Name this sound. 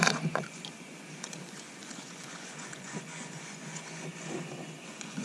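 kayak paddle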